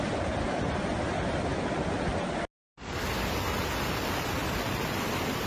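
Rushing floodwater and rain: a steady, even rush of noise, broken by a split second of silence about two and a half seconds in.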